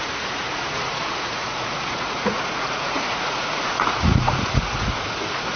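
Steady hiss of summer rain falling, with a few low thumps and a sharp click about two-thirds of the way through.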